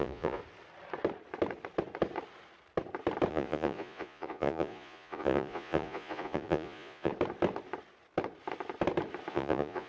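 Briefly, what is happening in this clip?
Aerial fireworks firing and bursting in rapid succession, sharp bangs overlapping with crackling stars.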